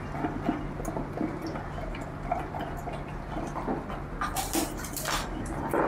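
A dog eating radishes and their leafy greens from a plastic bowl: irregular chewing with small clicks, and a few louder crunches around four and a half and five and a half seconds in.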